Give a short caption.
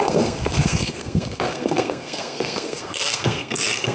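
Irregular metal clicks and clanks from hand tools and the aluminium raft frame's fittings as the frame's clamps are loosened and the frame is taken apart.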